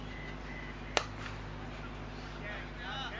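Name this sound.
cricket bat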